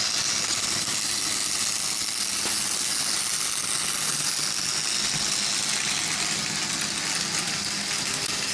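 Märklin H0 model trains running on vintage pressed-steel M-track: a steady metallic rattle of wheels over the rails with a hiss of running gear, growing fainter over the last couple of seconds.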